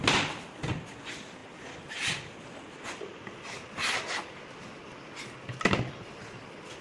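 Handling noises of a wooden drawer panel on a work table: a few short scrapes and light knocks, with a sharper knock about six seconds in.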